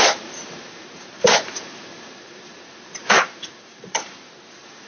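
Amiga 1000's built-in 3.5-inch floppy drive clicking as its head steps while Workbench reads from the disk: four sharp, irregularly spaced clicks, the last one smaller.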